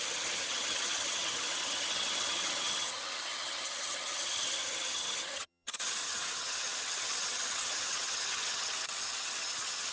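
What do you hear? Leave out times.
Angle grinder with an abrasive cut-off disc cutting through a steel I-beam: a loud, steady, harsh grinding hiss over the motor's whine, whose pitch wavers slightly under load.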